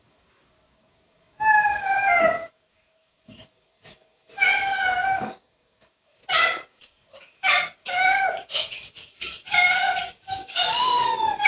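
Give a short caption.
Thai (traditional Siamese-type) cats meowing over and over.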